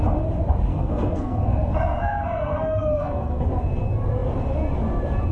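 A rooster crowing, one drawn-out call falling in pitch at its end, starting about one and a half seconds in, over a steady low rumble.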